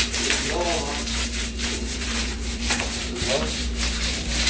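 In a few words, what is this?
paint roller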